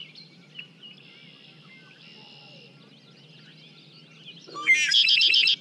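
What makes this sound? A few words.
red-winged blackbird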